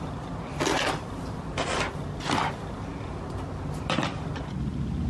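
Silica gel granules in a plastic tub being handled and sprinkled over a cactus bloom to dry it: a handful of short rustles and clicks about a second apart, the last a quick double click.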